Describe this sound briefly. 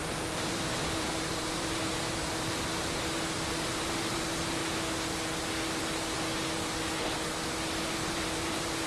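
Sound from a model airplane's onboard camera in flight.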